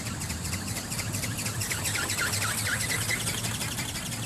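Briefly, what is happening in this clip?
Electric flapping-wing model ornithopter flying overhead, its small brushless motor and plastic reduction gearbox buzzing as they drive the wings.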